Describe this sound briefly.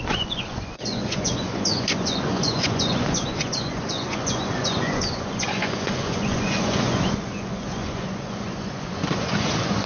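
Small birds chirping over the rustle and knocks of camp work.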